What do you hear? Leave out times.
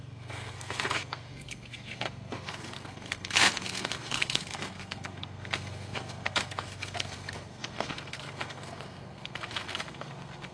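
Cardboard packaging being opened and handled: scraping, tearing and crinkling of card.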